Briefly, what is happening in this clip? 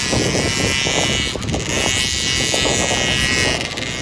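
Small youth motocross bikes racing on a dirt track, their engines buzzing high with a pitch that rises and falls as the riders work the throttle.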